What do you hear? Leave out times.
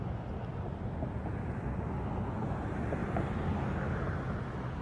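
Street traffic.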